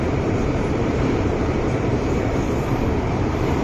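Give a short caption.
MTR Island Line M-Train running at speed through a tunnel, heard from inside car C404: a loud, steady low rumble of wheels and running gear. This is the 'thunder' rumble (行雷聲) that the uploader notes in this aging, high-mileage car.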